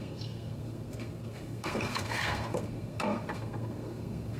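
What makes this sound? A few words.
French press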